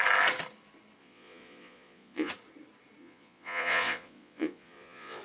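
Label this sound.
model train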